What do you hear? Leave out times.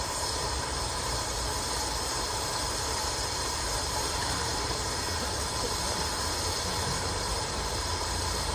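Steady hiss and low rumble from a 15-inch gauge Romney, Hythe & Dymchurch Railway steam train, with no clear beat.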